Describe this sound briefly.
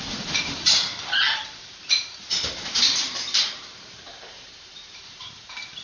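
A hand spray bottle misting macaws in a string of short hissing squirts, mixed with wing flapping and squeaky parrot noises.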